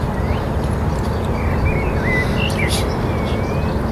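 Outdoor ambience over a steady low background noise, with small birds giving short chirps scattered through, and a couple of faint clicks in the middle.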